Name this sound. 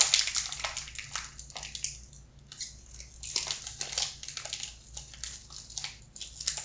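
plastic bag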